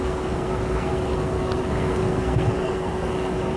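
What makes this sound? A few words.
background noise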